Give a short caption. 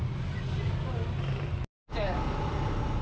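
Background voices talking over a steady low rumble of street traffic.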